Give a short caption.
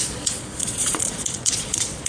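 Transfer tape with adhesive foil vinyl being peeled back flat from its paper backing.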